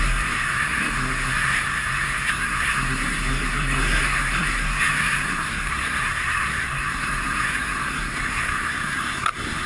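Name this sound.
motorcycle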